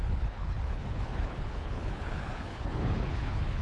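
Wind blowing over the microphone in a gusting low rumble, over the wash of sea surf breaking against rocks.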